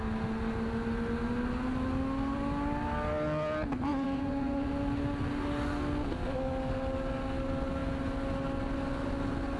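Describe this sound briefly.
Multi-cylinder superbike engine under way at high revs, its note climbing steadily.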